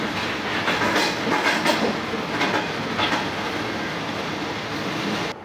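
Passenger train running along the track, its wheels clattering over rail joints over a steady rumble. About five seconds in, the sound cuts off suddenly to a much quieter hum.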